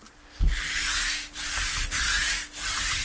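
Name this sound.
rubbing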